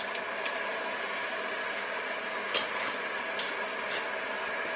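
A few light clicks and taps from a plastic pack of button mushrooms being handled, over a steady mechanical hum like a kitchen fan.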